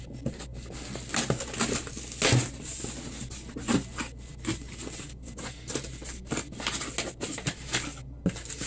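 Small cardboard shipping box being handled and opened by hand: scattered knocks, taps and scrapes of the cardboard, with one loud knock about two and a half seconds in.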